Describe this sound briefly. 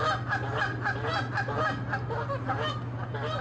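Canada geese honking.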